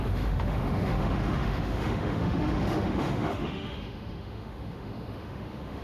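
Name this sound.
vehicle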